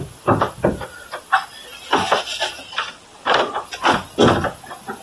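Climbing shoes and hands knocking and scuffing against holds on a plywood bouldering wall, in an irregular string of short taps and scrapes, a little louder around the fourth second.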